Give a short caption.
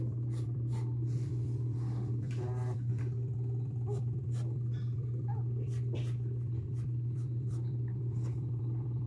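Graphite pencil scratching on drawing paper in short, irregular sketching strokes, over a steady low hum.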